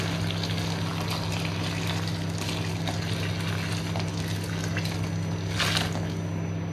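Water pouring from a saucepan into a wide pan of chopped turnip and pumpkin, a steady splashing hiss, ready for the vegetables to be boiled soft. A steady low hum runs underneath.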